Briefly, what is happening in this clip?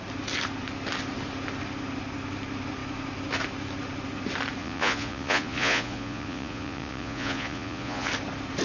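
Scattered light clinks and knocks of steel hand tools and parts being handled, over a steady low hum.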